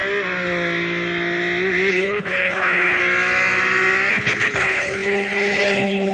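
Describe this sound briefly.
A 1977 sedan's engine held at high revs, its pitch wavering up and down as the throttle is worked, with tyres squealing through the slides of a drift.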